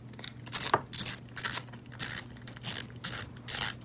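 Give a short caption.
Shimano Stradic FL spinning reel being put back together by hand: the spool is seated on the main shaft and the drag knob screwed down, giving a string of irregular small clicks and short metallic rasps.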